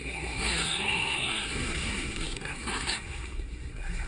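Roller coaster riders screaming: one long scream over the first couple of seconds, then shorter yelps near the end, over a steady low rush of wind and the train running on the track.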